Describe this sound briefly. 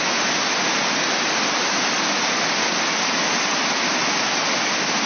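Shallow mountain torrent rushing over stones and riffles: a steady wash of water noise.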